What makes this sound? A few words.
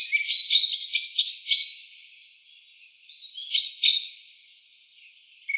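bird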